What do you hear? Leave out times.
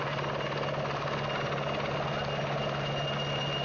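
PZL-Świdnik W-3A Sokół helicopter flying, its twin turboshaft engines and rotor giving a steady loud roar with a high turbine whine.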